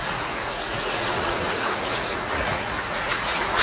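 Fast river water rushing and churning around a kayak's hull as it runs whitewater rapids, with splashes against the bow, the loudest near the end.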